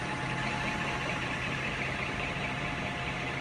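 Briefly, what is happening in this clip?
Dainichi DLG-SHB engine lathe's headstock gearbox and spindle running steadily at 800 rpm.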